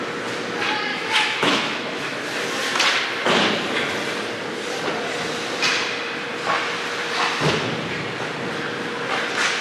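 Ice hockey play in a rink: a string of sharp knocks and thuds from sticks, puck and the boards, the loudest about 1.5, 3.5 and 7.5 seconds in, over a steady hum.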